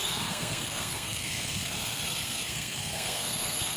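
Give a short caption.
Electric angle grinder running with an abrasive disc, working a steel hair-clipper blade; its high motor whine dips in pitch now and then, with a few louder surges of grinding noise.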